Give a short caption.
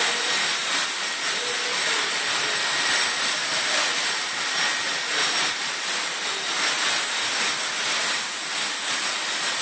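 Laser cutting machine running, with a steady rushing hiss of air from its blowers.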